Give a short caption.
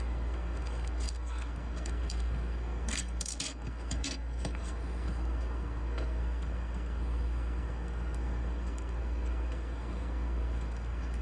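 Small shells of freshwater crabs (talangka) cracking and clicking as they are pulled apart by hand over a plate, with scattered light taps and scrapes on the plate. A steady low hum runs underneath.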